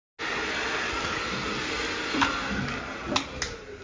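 Corded vacuum cleaner motor running steadily, with a few sharp clicks, then winding down over the last second as its plug comes out.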